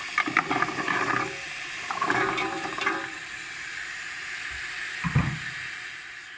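Onion, celery and carrot sizzling in hot oil in a metal pot, with two bursts of clatter and scraping about half a second and two seconds in as diced carrots are scraped off a wooden chopping board into the pot and stirred with a wooden spoon. A low dull thump a little after five seconds, then the sizzle fades.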